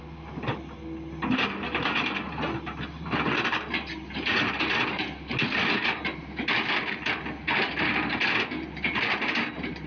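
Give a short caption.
Tata Hitachi 220 LC excavator's diesel engine running steadily under load while the bucket scrapes and grinds through sandy soil, with constant irregular clattering and crunching.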